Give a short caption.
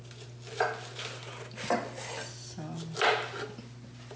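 Kitchen knife chopping vegetables on a wooden cutting board.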